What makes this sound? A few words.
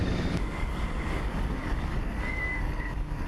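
RC plane motor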